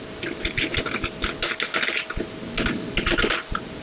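Computer keyboard being typed on: faint, quick irregular runs of key clicks with short pauses between them.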